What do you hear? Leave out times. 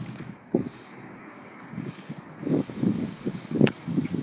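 A steady, high-pitched insect chorus of crickets or cicadas.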